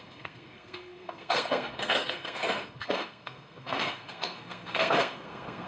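A run of sharp mechanical clicks and knocks in short uneven clusters, starting about one and a half seconds in and stopping a little after five seconds.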